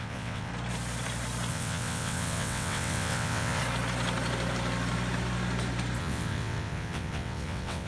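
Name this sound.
miniature train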